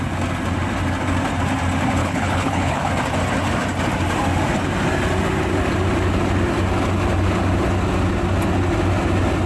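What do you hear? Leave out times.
Yanmar AW70V rice combine harvester's diesel engine running steadily under harvesting load.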